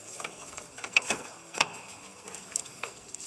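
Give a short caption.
Irregular metal clicks and knocks as a Dodge Ram 5.9L diesel's water pump is unbolted by hand and worked off the engine.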